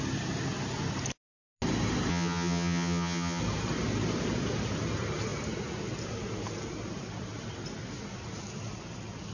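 Steady low rumbling background noise that cuts out completely for about half a second a second in, then comes back and slowly fades over the last few seconds.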